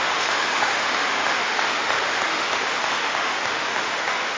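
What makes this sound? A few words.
applause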